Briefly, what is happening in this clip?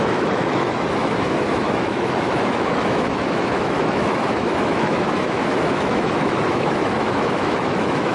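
Fast-flowing, muddy, swollen mountain stream rushing over rocks: a loud, steady rush of water.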